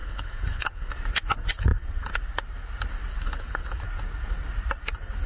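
Rain falling, with drops striking the phone's microphone as sharp, irregular clicks over a steady low rumble.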